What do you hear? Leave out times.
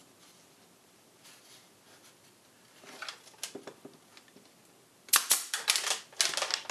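Pneumatic pin nailer firing pins into the mitred corners of a wooden picture frame: single sharp pops at irregular intervals.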